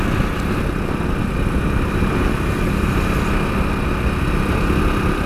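Motorcycle engine running steadily at cruising speed, heard from the rider's seat, with a dense low rumble of wind on the microphone. There is a brief click just after the start.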